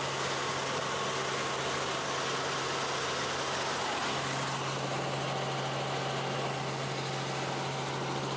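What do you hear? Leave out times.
Steady helicopter cabin noise in flight: the rotor and engine drone as a constant low hum under a loud even hiss.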